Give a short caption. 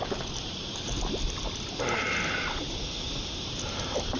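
Sea water lapping and trickling against a kayak's hull, with small splashes and knocks.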